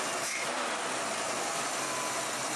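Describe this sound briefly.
Oldsmobile 307 V8 engine idling steadily with the hood open, heard close to the carburetor, shortly after a cold start.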